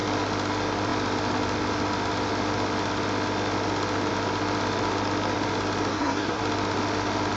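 Steady low hum with a faint hiss, even and unchanging.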